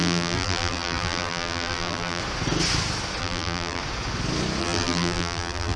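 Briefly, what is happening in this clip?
Motorbike running on the road.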